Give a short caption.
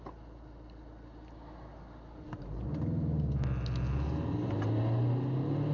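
Turbodiesel car engine idling.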